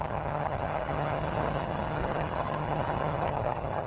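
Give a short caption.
A car driving on a loose gravel road, heard from inside the cabin: steady tyre crunch on gravel over a low road rumble.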